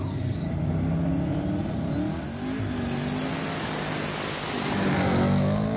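Drag car doing a burnout: the engine revs hard while the rear tyres spin and smoke, with the engine note climbing and the noise of the spinning tyres building to its loudest near the end.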